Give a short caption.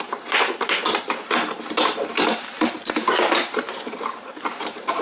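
Irregular sharp clicks and taps of a plastic wiring harness.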